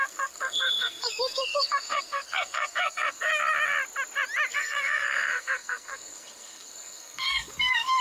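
Monkeys calling: rapid runs of short, high-pitched calls, several a second, which break off about six seconds in and resume a second later with calls that fall in pitch.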